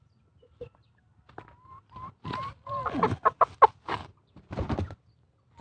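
Pama chickens clucking: a run of short calls that starts about a second in, comes thick and fast in the middle and stops near the end.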